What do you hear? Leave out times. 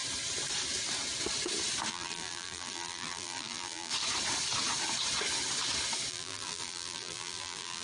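Ground beef sizzling steadily as it browns in an Instant Pot on sauté, with a few sharp knocks of a chef's knife on a plastic cutting board as a bell pepper is diced.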